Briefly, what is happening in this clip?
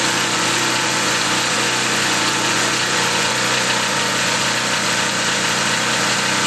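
Chinese 3250-watt portable generator's small single-cylinder gasoline engine being pull-started.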